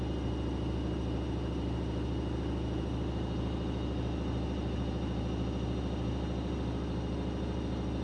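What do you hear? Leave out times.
Daewoo DWD-FT1013 front-loading washing machine in its 800 rpm spin with an unbalanced load, giving a loud, steady low hum and whir.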